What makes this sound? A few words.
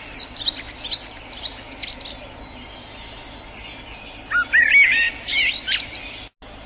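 songbird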